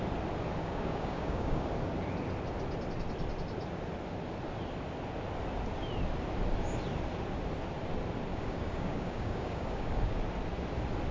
Soundscapes > Nature
Wind, Distant Sea, Palm Leaves, Birds
birds, Distant, field-recording, italy, leaves, nature, Palm, sand, Sea, soundscapes, wind